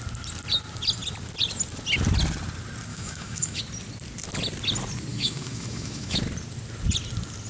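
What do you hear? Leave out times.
Small songbirds calling, with many short, high chirps and chips scattered throughout, faint. A few low thumps stand out.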